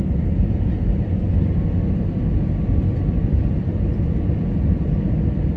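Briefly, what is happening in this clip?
Steady low rumble of airflow and engines inside the cabin of an Airbus A320neo during its descent to land.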